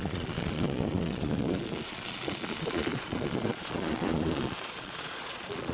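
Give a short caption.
Wind buffeting the camera's microphone while cycling, a low rushing rumble that swells and fades.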